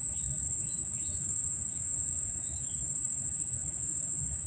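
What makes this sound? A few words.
insects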